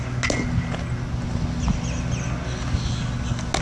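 A pitched baseball pops into the catcher's leather mitt about half a second in. Near the end a second sharp smack, slightly louder, comes as the catcher's return throw lands in the pitcher's glove.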